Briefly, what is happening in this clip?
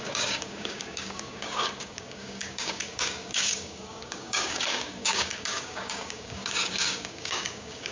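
Metal spatulas clacking and scraping on a hot iron griddle as fried rice is chopped and stir-fried.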